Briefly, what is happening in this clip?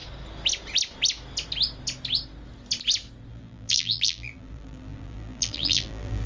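Bar-winged prinia (ciblek) singing.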